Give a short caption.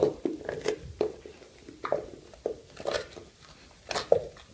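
A cane corso biting and chewing crusty white bread, with irregular crunches of the crust.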